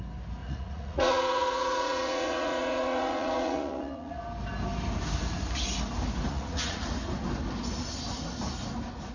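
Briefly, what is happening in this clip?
Two CSX diesel locomotives running light sound their multi-tone air horn in the standard grade-crossing pattern of long, long, short, long. After the last blast the lead locomotive reaches the crossing, with loud engine rumble and wheel noise.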